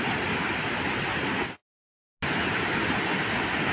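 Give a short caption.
Waterfall with two falls plunging into a rock pool.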